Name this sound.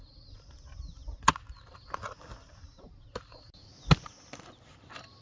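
hoe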